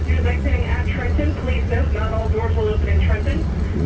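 Steady low rumble of an Amtrak Keystone passenger train running at speed, heard from inside the coach, under a conductor's announcement over the public-address system.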